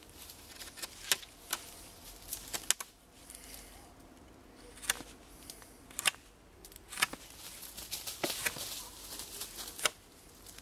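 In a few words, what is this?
hatchet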